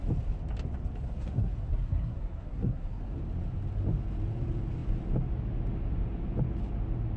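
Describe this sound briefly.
Cabin noise inside a Lexus LX 470 driving on a wet highway in the rain: a steady low road rumble with the hiss of tyres on water and scattered small ticks.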